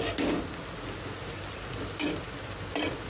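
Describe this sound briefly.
A spoon clinking and scraping against a cooking pan, about six sharp knocks, over a light steady sizzle of fenugreek leaves frying in oil as chopped tomatoes are added and stirred in.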